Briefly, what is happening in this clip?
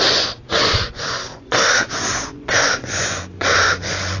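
A person's loud, gasping breaths.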